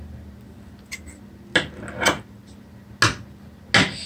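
A few sharp clicks and taps from hands handling yarn and craft items on a tabletop, about five over four seconds, the loudest at the very end.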